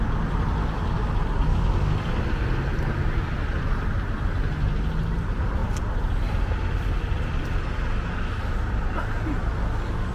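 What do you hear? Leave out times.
Steady low rumble of road traffic.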